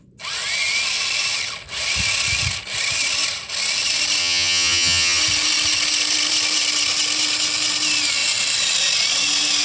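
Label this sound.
electric motor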